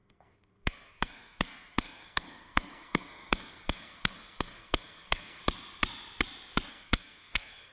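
Hammer beating on a steel chisel in a steady rhythm, about two and a half blows a second, each a sharp metallic strike with a short ring, starting about half a second in. The chisel is being driven into a still-compressed brick of soaked sawdust and soybean-hull substrate that the soak has not broken up.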